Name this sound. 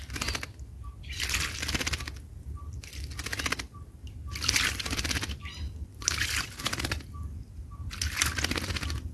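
bird bathing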